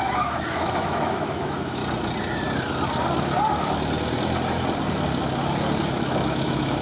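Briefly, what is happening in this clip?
Heavy diesel engine running steadily at a low, even idle.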